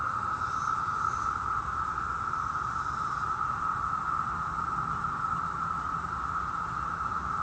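Chorus of Brood II periodical cicadas (Magicicada): a loud, steady drone that holds one pitch without a break.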